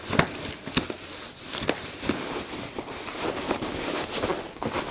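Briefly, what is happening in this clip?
Camping gear being stuffed into a backpack: fabric and stuff sacks rustling and rubbing, with scattered light knocks and clicks.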